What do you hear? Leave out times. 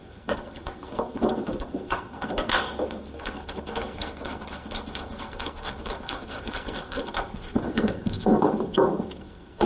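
Small metal clicks and scrapes of new bolts being started by hand into a pickup's tailgate latch and the latch being positioned against the tailgate.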